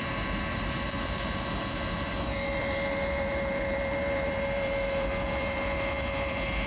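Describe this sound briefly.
Electric hot-air charcoal lighter running steadily, its fan blowing a jet of air onto charcoal briquettes to light them: a constant whir with a steady high whine.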